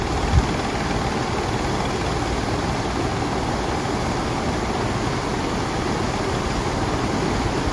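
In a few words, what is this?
noise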